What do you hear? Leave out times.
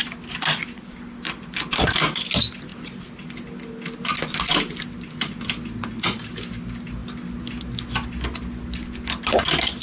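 Irregular small metallic clicks and taps of hand transfer tools and latch needles against a domestic knitting machine's metal needle bed, as stitches are moved and crossed to form cables.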